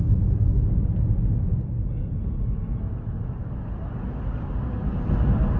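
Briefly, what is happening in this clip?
Car driving, heard from inside the cabin.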